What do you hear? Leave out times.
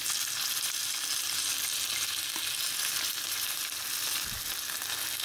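Mushrooms sizzling in a small metal wok over a live flame, with a steady hiss, while a wooden spatula scrapes and taps against the pan as they are stirred.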